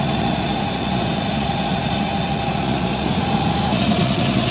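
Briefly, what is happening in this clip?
Sailboat's engine running steadily while motoring.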